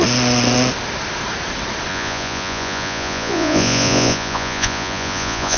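Selkirk Rex cat snoring in its sleep: two snores about three and a half seconds apart, each a short buzzing breath that dips in pitch at the start and then holds steady. A brief sharp click comes near the end.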